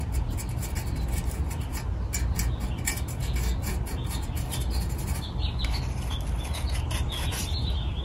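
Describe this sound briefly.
A fingertip rubbing and smoothing JB Weld epoxy along the welded edge of a transmission pan: soft, scratchy rubbing strokes coming on and off, over a low steady hum.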